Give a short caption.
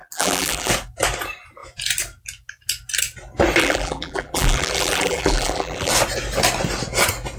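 A cardboard shipping box being slit open with a utility knife and pulled open by hand: scraping of the blade on tape and cardboard, rustling of the box flaps, and scattered clicks and knocks against the desk, in irregular bursts with short pauses.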